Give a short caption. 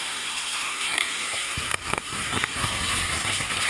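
Big Thunder Mountain Railroad mine-train roller coaster running along its track, heard from a rider's seat: a steady rushing hiss.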